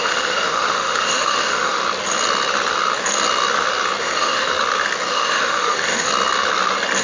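Electric hand mixer running steadily, its beaters whisking a yellow cake mixture in a steel bowl, with a thin constant whine and light ticks about once a second.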